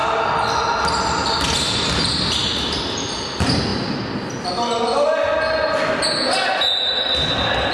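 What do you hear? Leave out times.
A basketball bouncing on a gym floor during play, with players' shouts and calls. Both echo in the hall.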